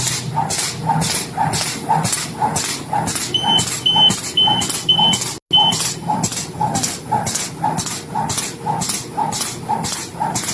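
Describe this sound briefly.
Automatic PE zipper bag making machine running at about 120 bags a minute.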